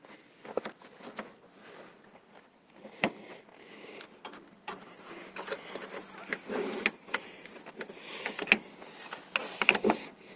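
Handling noise and a string of irregular clicks and knocks as a person shifts about in a light aircraft's cabin holding a phone, with rustling in between; the sharpest knocks come in the last few seconds.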